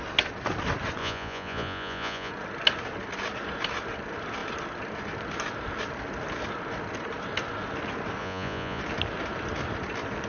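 Bicycle towing a caravan trailer rolling along a paved path: steady tyre and riding noise with irregular clicks and rattles, dropping away near the end.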